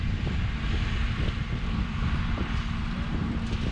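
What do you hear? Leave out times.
Tractor running steadily while its tractor-driven brush chopper shreds pruned orchard branches.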